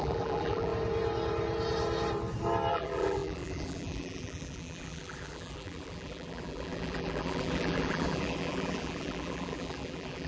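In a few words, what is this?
freight train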